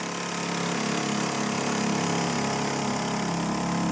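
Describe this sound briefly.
Honda four-stroke outboard motor on a Progress-4 motorboat, just started and getting under way.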